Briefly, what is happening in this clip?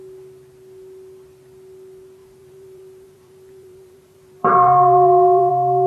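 Large Buddhist bowl bell (the bell of mindfulness) ringing.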